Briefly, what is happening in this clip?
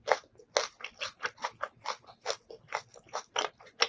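Close-miked eating sounds: crisp crunching bites and chewing of food in quick succession.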